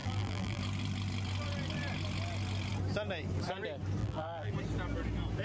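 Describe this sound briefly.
Dodge Charger V8 idling steadily.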